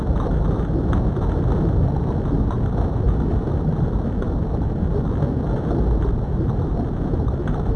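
Steady low rumbling background noise with no clear pitch, and a few faint clicks over it.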